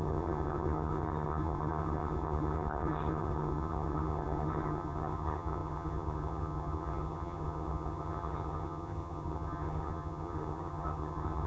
Greentree Park, Kirkwood, Missouri, USA - Greentree Gate
Geophone recording of metal gate in the woods.